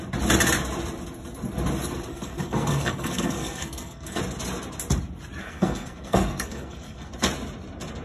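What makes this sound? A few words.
metal panel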